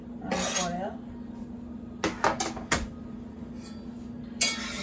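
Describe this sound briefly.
A metal spatula and a knife knocking and scraping against a skillet and a cutting board as chopped onion is pushed into the pan and stirred. About a dozen sharp, irregularly spaced clacks and a few short scrapes sound over a steady low hum.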